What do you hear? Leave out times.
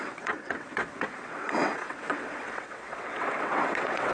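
Snow crunching and scraping with a string of sharp knocks and clicks, as a Yamaha WR250R dirt bike on standard tyres is wrestled on a snowy slope it cannot climb.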